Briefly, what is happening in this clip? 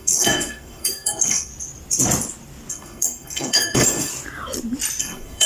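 Metal spoon and fork clinking and scraping against a ceramic soup bowl in short, scattered strokes, with brief slurps of chicken ginger broth in between.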